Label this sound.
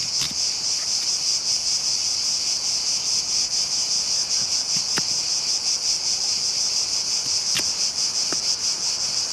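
cicada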